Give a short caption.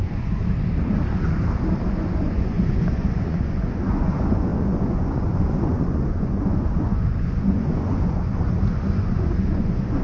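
Wind rushing over the microphone of a camera mounted on a hang glider's wing in flight: a steady, loud, rumbling rush of airflow with no break.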